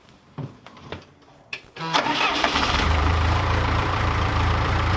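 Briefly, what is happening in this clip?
A few light clicks and knocks.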